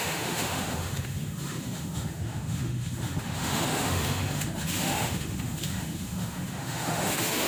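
Small waves washing up on a sandy shore, each wash swelling and fading, the biggest near the end, with wind rumbling on the microphone.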